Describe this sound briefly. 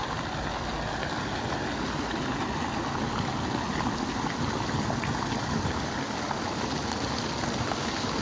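Steady splashing of fountain jets falling into a shallow basin, with a dog wading through the water.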